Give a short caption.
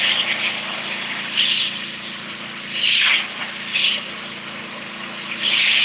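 Simpson 4200 PSI gas pressure washer, its engine running steadily while the high-pressure jet hisses loudly in repeated bursts against concrete steps.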